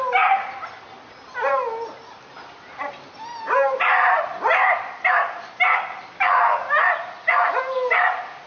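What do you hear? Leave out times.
Beagle puppy barking and yelping at a rabbit: a few single barks.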